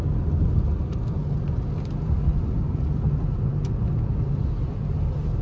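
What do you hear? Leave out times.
Steady low rumble of a car driving, heard from inside the cabin, with engine and tyre noise on wet pavement.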